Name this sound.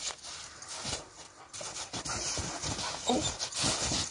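dog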